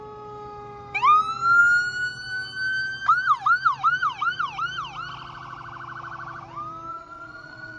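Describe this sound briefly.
Several fire trucks' sirens sounding together in procession: a siren winds up into a wail, rapid yelping sweeps come and go, and long tones slowly fall in pitch underneath.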